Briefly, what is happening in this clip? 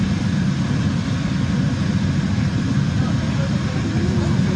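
Steady low rumble of a passenger train running on the tracks, heard from inside the carriage.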